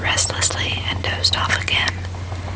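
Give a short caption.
A person reading aloud in a whisper, in short phrases with brief pauses, over a steady low hum.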